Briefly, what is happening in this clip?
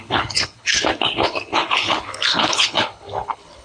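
Close-miked crunchy chewing of raw cucumber: a rapid run of crisp crunches and mouth sounds.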